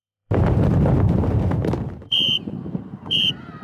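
A sudden loud burst of noise that fades over about a second and a half, followed by two short, high blasts of a referee's whistle about a second apart.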